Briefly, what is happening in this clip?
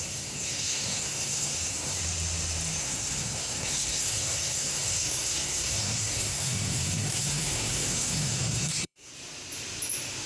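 Rice-flour chakli deep-frying in hot oil.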